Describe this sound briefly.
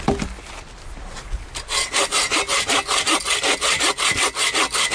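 A hand saw cutting firewood in quick back-and-forth strokes, in two runs with a short pause between, after some scattered knocks and clicks of wood being handled.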